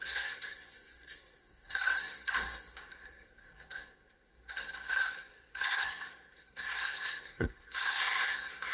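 Metal chains and the ratcheting mechanism of a Lindauer Schere, a scissor frame for lowering a sewer camera, rattling and clicking in short bursts, most of them about a second apart, as it is worked by hand. A single dull knock comes about three-quarters of the way through.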